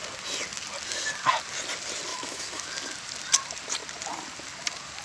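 A person eating with his fingers: close chewing and lip-smacking, a string of short, irregular wet smacks and clicks, with one sharper click about three and a half seconds in.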